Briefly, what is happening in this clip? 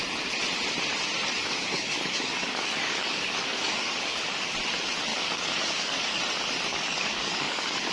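Steady rain falling on a wet concrete lane, a continuous even hiss.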